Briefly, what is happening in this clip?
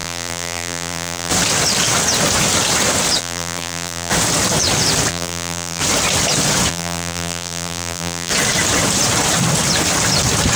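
Steady rain, with many separate drops pattering on a surface.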